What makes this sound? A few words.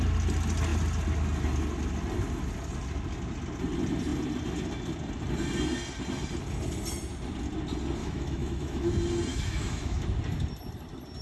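diesel locomotive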